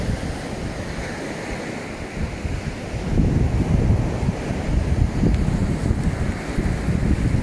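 Wind buffeting the microphone in uneven low gusts, weaker for a moment early on and stronger from about three seconds in.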